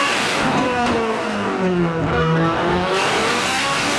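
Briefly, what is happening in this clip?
Turbocharged Honda K24 four-cylinder engine in a Nissan Silvia S15 running hard on a chassis dyno.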